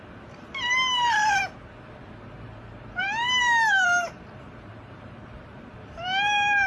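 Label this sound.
cat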